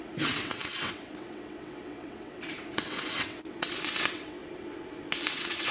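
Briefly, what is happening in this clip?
Stick (arc) welding.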